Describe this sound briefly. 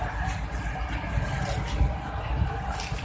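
A steady low rumble with indistinct voices of bystanders talking in the background.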